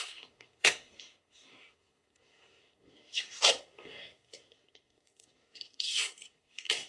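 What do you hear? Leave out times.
Adhesive tape pulled off the roll and ripped in several short rasps, strips laid over a glued PVC corner bead to hold it on the wall corner.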